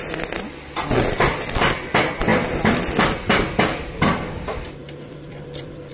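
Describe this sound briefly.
A run of sharp, irregular knocks and clicks as steel rebar is handled on a steel deck.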